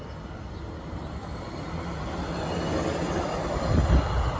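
A hi-rail pickup truck running on the railway tracks on its steel guide wheels approaches and passes close by; the rolling rumble grows steadily louder and is loudest as it goes by about three and a half seconds in.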